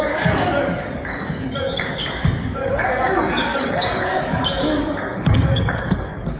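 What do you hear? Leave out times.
Live basketball game sound in a large, echoing gym: a ball bouncing on the hardwood floor and sneakers squeaking, under indistinct shouts from players and spectators.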